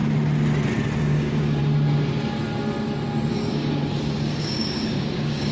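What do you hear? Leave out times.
Passenger train rolling through at speed: a steady rumble of wheels over the rails, with high-pitched wheel squeals coming and going through the later part.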